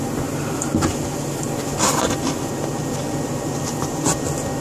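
Steady low hum of indoor room noise, like a fan or air conditioner, with a few sharp clicks about one, two and four seconds in.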